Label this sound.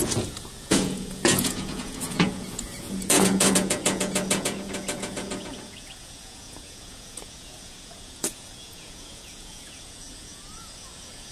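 footsteps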